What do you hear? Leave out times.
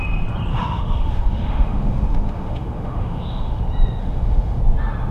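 Turkeys calling in a series of short, high, clipped notes that come in runs throughout.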